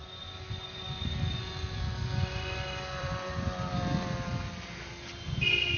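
Electric motor of a 4S-LiPo-powered RC scale model F-22 Raptor whining as the plane flies past, its pitch sliding down as it passes. A louder, higher whine starts suddenly near the end.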